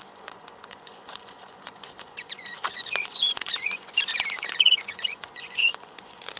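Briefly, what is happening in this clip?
Cardboard shipping box being opened by hand: crinkling, crackling and tearing of tape and cardboard.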